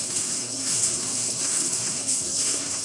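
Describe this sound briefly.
Gloved hand squishing and mixing chicken breast pieces in a wet marinade in a glass bowl, with a few soft clicks, over a steady background hiss.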